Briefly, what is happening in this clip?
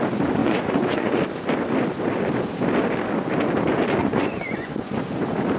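Wind blowing across the camera microphone.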